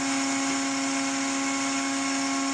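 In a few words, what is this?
tool post grinder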